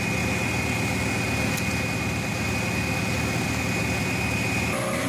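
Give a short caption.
A pickup truck engine idles steadily.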